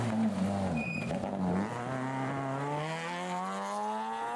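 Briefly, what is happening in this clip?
Rally cars driven hard on a tarmac stage, engines revving up and dropping again and again with the gear changes, one car after another.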